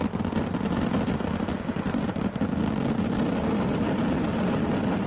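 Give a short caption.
Kerala vedikettu fireworks display.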